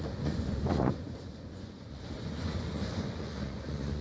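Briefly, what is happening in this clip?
Freight cars of a long train rolling past.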